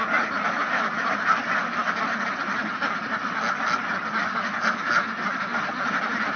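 A large flock of domestic ducks quacking all at once, hundreds of calls overlapping into a steady, dense chatter.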